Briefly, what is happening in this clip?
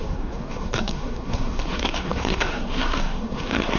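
Bare hands squeezing and crumbling chunks of reformed gym chalk in loose chalk powder: soft, irregular crunching and crackling.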